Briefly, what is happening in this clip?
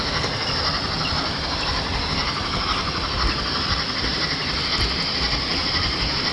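Model railway train running along the layout track, heard from on board.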